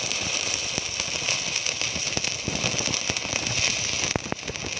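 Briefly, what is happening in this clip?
Stick-welding arc from an inverter welding machine set to about 96 amps. It starts as sharp clicks and short crackles while the electrode is tapped and scratched to strike the arc.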